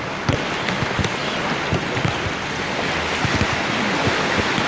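Several sharp slaps of a volleyball being struck by hands and arms during a beach volleyball rally, roughly a second apart, over a steady hiss.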